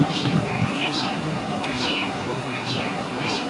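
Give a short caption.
Small birds chirping, many short sharp chirps following one another continuously over a steady background hiss.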